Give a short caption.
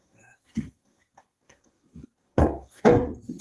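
Hammer blows on the aluminium Triumph Trident gearbox inner casing, tapping the layshaft needle roller bearing in until it sits flush.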